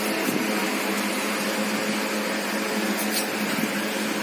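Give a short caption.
A steady mechanical hum: one constant low tone with a whirring noise over it, unchanging throughout.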